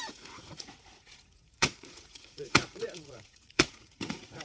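Rotted palm-trunk fibre being torn and snapped apart by hand, with three sharp cracks, about a second apart, over a low rustling.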